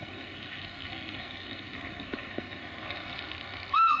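A short toot of the air whistle on a CFR 060-DA (LDE2100) diesel locomotive near the end, one brief blast with its pitch bending up and back down and a smaller second pip. Before it, the faint steady running of diesel locomotives.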